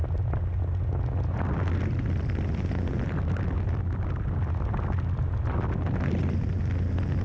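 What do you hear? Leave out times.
Loud, steady low rumble of wind buffeting the microphone, with ragged noise riding over it.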